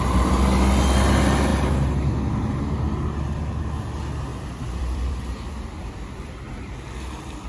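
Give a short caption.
GolAZ-AKA-5225 bus running.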